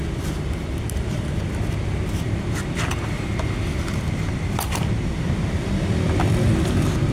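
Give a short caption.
Steady low rumble in the background, with a few sharp clicks and taps.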